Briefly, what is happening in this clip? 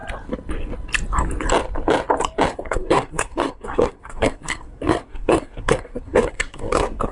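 Close-miked mouth sounds of a person eating saucy noodles and dumplings.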